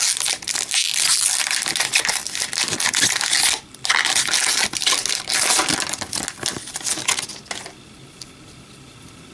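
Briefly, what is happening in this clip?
Foil wrapper of an Upper Deck hockey card pack being torn open and crinkled by hand.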